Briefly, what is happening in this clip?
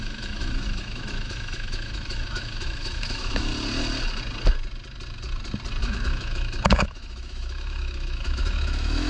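Dirt bike engine running through a wooded singletrack ride, its note rising and falling as the throttle is worked, over a steady low rumble.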